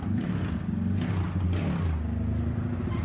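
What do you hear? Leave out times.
Honda Today motorcycle with a 371 cc single-cylinder engine running on ethanol, ridden slowly at low revs. The low, loud exhaust note holds steady.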